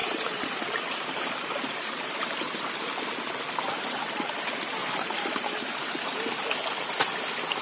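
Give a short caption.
Small, shallow forest stream running over rocks, a steady rush of flowing water.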